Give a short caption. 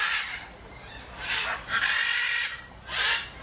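Macaw squawking.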